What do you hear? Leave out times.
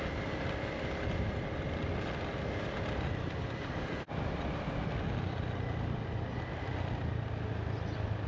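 Motor scooter being ridden along a road: a steady low engine hum under a rushing noise.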